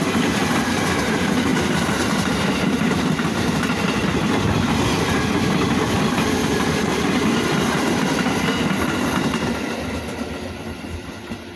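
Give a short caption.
KRL commuter electric multiple-unit train passing on the tracks.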